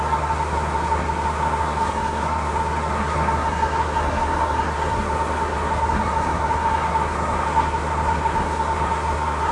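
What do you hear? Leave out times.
Steady hiss and low hum with a constant single-pitched tone.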